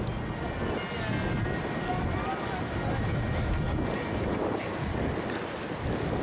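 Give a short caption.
Wind buffeting the microphone: a low, uneven rumble over the waterfront, with no clear engine note or horn.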